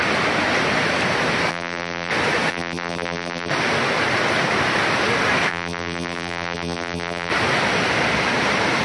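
Fast river water rushing over boulders through whitewater rapids, a steady, even rush.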